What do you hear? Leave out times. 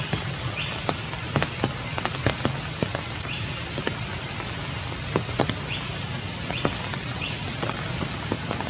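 Steady rain falling, an even hiss with many scattered drop ticks, and a few brief high chirps now and then.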